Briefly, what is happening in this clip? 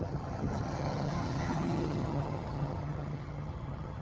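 Steady outdoor noise of wind rumbling on the microphone mixed with car traffic passing on the road.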